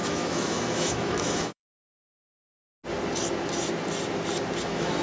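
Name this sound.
machine and brush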